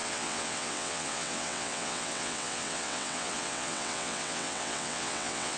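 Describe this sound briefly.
Waterfall in spate, swollen by rain: a loud, steady rush of falling water that does not change.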